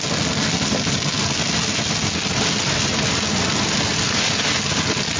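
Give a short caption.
Fried rice with cabbage and greens sizzling in a large shallow steel wok on a portable gas burner. A metal spatula scrapes and clicks against the pan as the rice is stir-fried.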